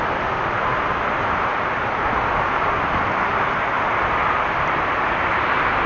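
Twin-engine Airbus A330 on short final with gear down, its jet engines a steady noise with a faint whine, growing slowly louder as the aircraft comes closer.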